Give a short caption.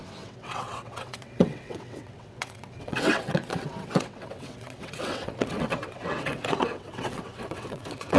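Cardboard package inserts being handled and pushed into a cardboard box: irregular rustling with short knocks.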